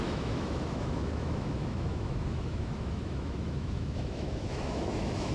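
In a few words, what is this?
ocean waves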